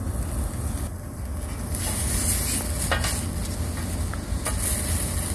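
Sausages sizzling on a metal broiler pan over hot campfire coals, a steady hiss with a faint click or two.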